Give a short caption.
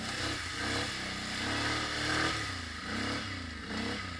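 ATV engine being ridden hard under changing throttle, its revs rising and falling.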